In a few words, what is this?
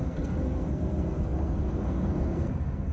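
van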